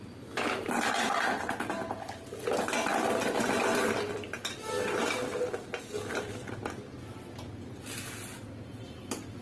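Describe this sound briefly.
Stainless steel cooking vessel and plate clinking and knocking in a run of short clanks.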